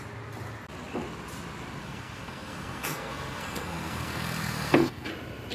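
Motor vehicle running along the street below, a steady engine rumble with tyre noise that slowly grows louder, then falls away after a sharp knock about five seconds in.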